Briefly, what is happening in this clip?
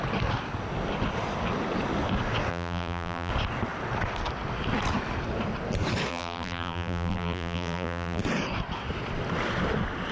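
Rushing whitewater rapids heard close up from a kayak, a constant roar of water with irregular splashes as paddle strokes and waves hit the boat.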